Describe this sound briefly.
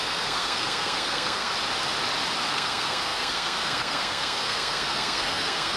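Continuous, steady rush of water, even and unchanging, like a waterfall, a stream in spate or heavy rain.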